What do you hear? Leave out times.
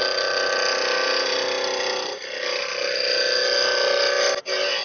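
Spindle roughing gouge cutting a spinning ash blank on a wood lathe, turning it down to round.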